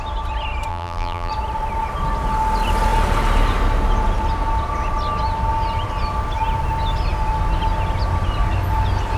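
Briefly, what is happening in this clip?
Downtown street ambience fading in: a low traffic rumble with birds chirping.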